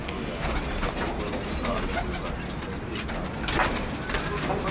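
Domestic pigeons cooing softly in a wire-mesh loft, with one short sharp noise about four seconds in.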